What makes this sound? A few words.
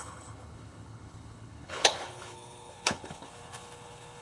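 paper towel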